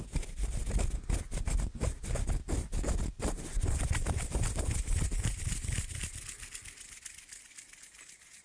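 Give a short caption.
Brushing directly against the microphone: dense, rapid scratchy strokes with a heavy low rumble from the contact.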